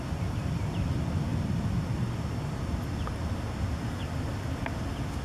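Outdoor background ambience: a steady low rumble with a faint high whine, a few brief high chirps, and one sharp click about four and a half seconds in.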